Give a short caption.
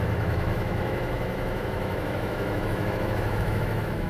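2002 Mitsubishi Fuso Aero Bus (KL-MS86MP) diesel engine running while the bus drives, heard from inside the coach.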